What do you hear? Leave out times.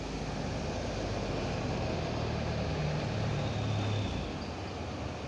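A motor vehicle going past on the road.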